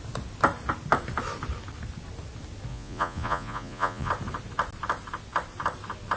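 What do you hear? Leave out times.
A table tennis ball bouncing as sharp clicks. A few irregular bounces come early.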